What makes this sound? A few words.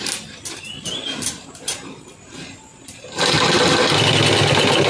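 sewing machine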